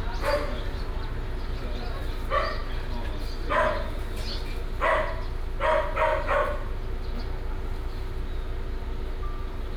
溫泉路125號, Checheng Township - Small village
In front of the store, traffic sound, Dog barking, Birds sound, Small village